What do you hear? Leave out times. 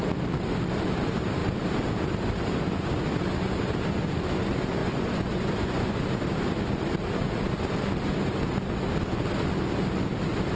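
Wind rushing over the microphone of a camera on a motorcycle at road speed, with the motorcycle's engine droning underneath at a steady cruise. It stays steady throughout, with no gear changes or shifts in speed.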